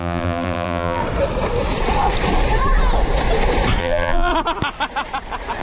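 Several people running and splashing through shallow water, a wash of splashing that grows louder as they come closer, with shouting voices over it in the last couple of seconds.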